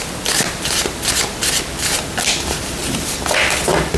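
A deck of oracle cards being shuffled by hand: a series of soft, irregular card slaps and riffles, the loudest about two and a half and three and a half seconds in.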